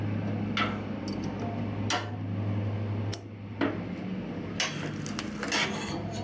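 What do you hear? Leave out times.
Metal wrenches clinking and clicking against the oil drain plug and fitting as the plug is tightened, in irregular sharp clicks over a steady low hum.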